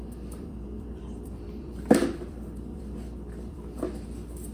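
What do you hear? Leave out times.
Scattered sharp clicks and knocks from a small dog moving on a tile floor and nudging small toy items.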